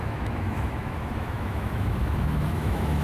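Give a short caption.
Road traffic noise.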